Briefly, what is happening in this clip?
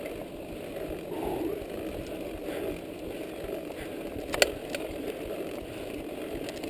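Mountain bike riding along a dirt track: steady rolling noise of tyres and rattling drivetrain, with a few sharp clicks.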